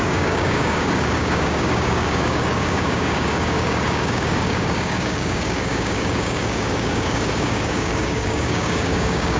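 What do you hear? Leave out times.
Loud, steady din of a ship's engine-room machinery running, with the generator sets and pumps going, under a constant high-pitched whine.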